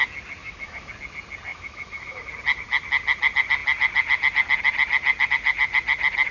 Sarnów, Poland - Stawy Sarnów (binaural)
evening tumult of water zoo.
frogs
26 May 2016